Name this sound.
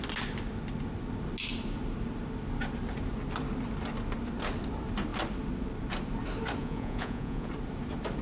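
power screwdriver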